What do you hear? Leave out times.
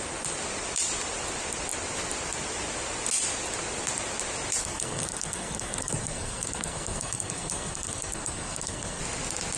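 Small campfire of dry sticks crackling.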